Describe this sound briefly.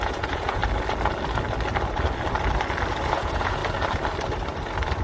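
Car driving along a road: steady low engine and tyre rumble with faint scattered ticks.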